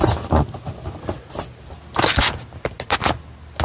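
Light handling noise: a few soft clicks and rustles of cables and the coiled kill-switch lanyard being moved by hand, most of them between two and three and a half seconds in.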